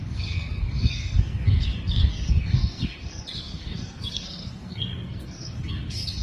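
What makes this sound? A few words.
bird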